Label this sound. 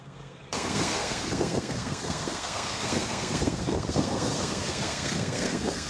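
wind and waves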